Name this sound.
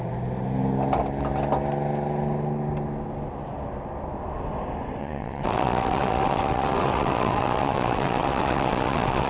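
race car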